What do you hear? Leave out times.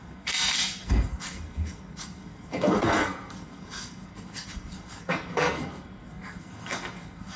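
Kitchen clatter while cooking: a handful of separate knocks and clunks, like cupboards, containers and utensils being handled.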